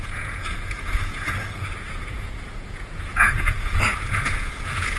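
Wind rumbling on the microphone with a steady hissing rustle, and two short knocks about three and a half and four seconds in.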